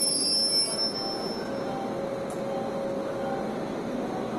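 WAP-7 electric locomotive pulling out slowly, with a steady hum and rumble. A thin, high wheel squeal fades out over the first second or so.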